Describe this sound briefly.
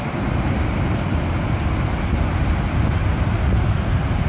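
Ocean surf breaking and washing over rocks, under wind buffeting the microphone in a heavy, uneven low rumble.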